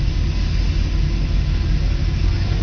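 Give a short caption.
Train running at speed, heard from inside the carriage: a steady low rumble with an even hiss of running noise over it.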